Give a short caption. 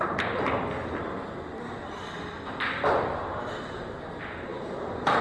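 A pool shot.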